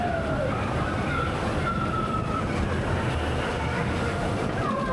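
Mine-train roller coaster running along its track: a steady, loud rumble of the cars, with a few long, high squeals drifting in pitch.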